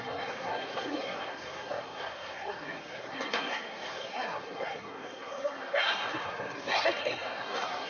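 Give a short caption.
Indistinct chatter of many voices in a large indoor hall.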